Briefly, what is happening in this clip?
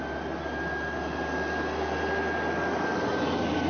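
A truck drives past.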